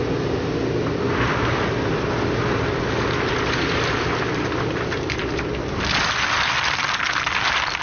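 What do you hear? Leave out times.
Takeuchi TB2150 excavator's diesel engine running steadily under work.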